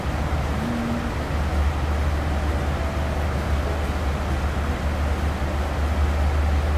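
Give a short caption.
Room air conditioner running: a steady low hum under an even hiss.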